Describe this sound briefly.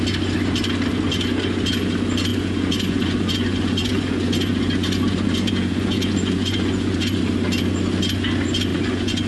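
Tractor engine running steadily under load while a towed steel tillage or planting implement rattles and clinks rapidly over the field.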